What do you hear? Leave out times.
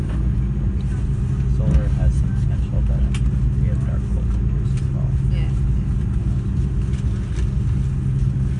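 Cabin noise of an Airbus A330-243 taxiing: a steady low rumble from its Rolls-Royce Trent 700 engines and the wheels rolling on the taxiway, with faint voices in the cabin.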